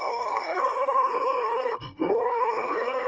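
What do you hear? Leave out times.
A person's voice making long, drawn-out howling groans, three in a row with short breaks between them.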